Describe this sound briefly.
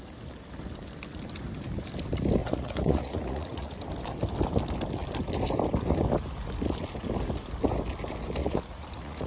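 Wind buffeting the microphone: an uneven, low noise that swells and falls, broken by a few sharp knocks.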